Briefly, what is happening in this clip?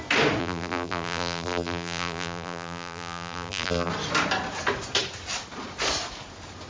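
A shovel digging into garden soil in several scraping strokes while a planting hole is dug.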